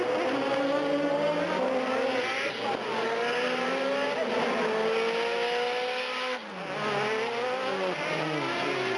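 Two race cars, a Subaru WRX and a Mitsubishi Lancer Evolution, are accelerating hard close together, their engine notes overlapping. Each note climbs and drops back at every upshift. About six and a half seconds in, the notes fall sharply as the cars lift and downshift, then climb again.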